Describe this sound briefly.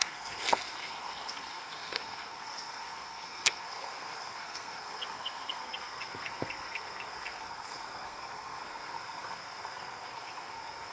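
Fishing reel working a hooked fish: quiet, with scattered clicks and two short runs of rapid ticking from the reel.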